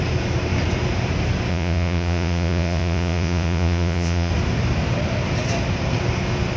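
Steady low rumble and hiss of construction-site machinery and traffic, with a faint constant hum.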